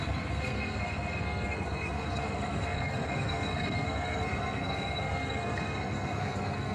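Diesel locomotive engine running steadily, a low rumble with a high whine on top.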